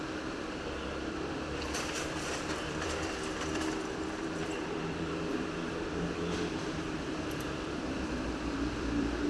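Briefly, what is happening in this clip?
Busy city street traffic under an elevated railway: vehicles running past with a steady hum.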